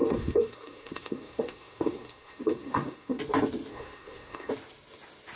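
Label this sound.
grater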